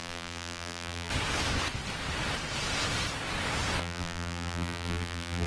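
Steady rushing outdoor noise with irregular low rumbles, typical of wind buffeting the microphone over street ambience.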